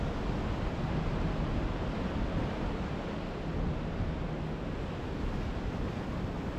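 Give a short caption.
Pacific Ocean surf washing over a rocky jetty shore, a steady rush that swells louder several times as waves break. Wind buffets the microphone with a low rumble.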